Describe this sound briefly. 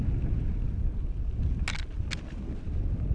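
Calibre Bossnut full-suspension mountain bike riding fast along a dirt woodland trail: a steady low rumble of wind and tyres on the dirt.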